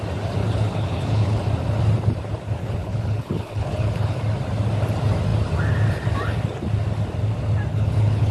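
Steady low drone of a boat's engine under the rush of wind and choppy water.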